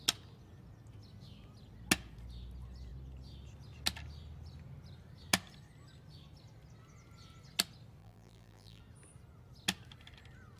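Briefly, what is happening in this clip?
Chess clock buttons pressed after each move in a fast game.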